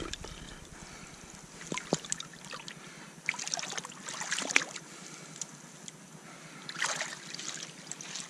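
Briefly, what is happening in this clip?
Shallow rock-pool water splashing and sloshing as hands work through it among kelp, in short irregular bursts.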